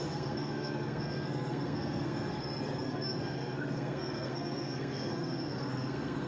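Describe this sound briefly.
Asphalt milling machine (cold planer) running, its diesel engine and cutting drum chewing up the road surface while the conveyor feeds a dump truck, with a high thin whine over the steady mechanical noise.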